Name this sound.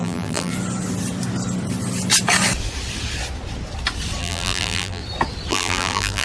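scraping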